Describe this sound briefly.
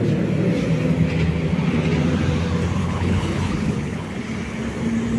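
City street traffic: a car running past close by, with other vehicles' engines and tyres at a junction.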